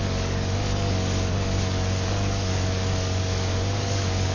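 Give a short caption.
Steady hiss and mains hum from the playback of a blank stretch of videotape.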